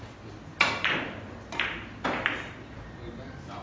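Carom billiard balls clicking together during a shot: about five sharp, ringing clicks within two seconds, the first the loudest.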